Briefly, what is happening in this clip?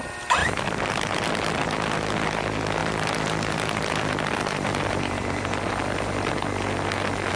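HobbyKing Elite 5010 274 kV brushless motor driving an 18x4 carbon-fibre propeller on a thrust stand.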